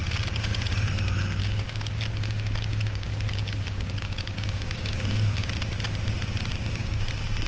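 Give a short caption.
KTM 990 Adventure R V-twin engine running as the bike rides along: a steady low drone with frequent small crackles over it.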